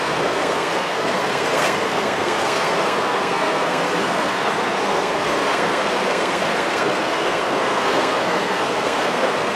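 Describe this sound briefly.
Steady rush of a stream's running water.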